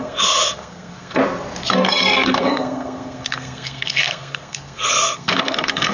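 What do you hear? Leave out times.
A small studded treasure-chest box being handled and opened: a run of clicks and knocks.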